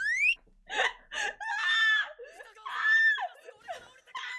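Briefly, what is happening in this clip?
A woman laughing hard in repeated, gasping bursts over dialogue from an anime episode.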